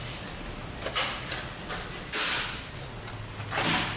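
Handling noise as a handheld camera moves around an engine bay: three brief rustling scrapes, the loudest about halfway through, over a faint low hum.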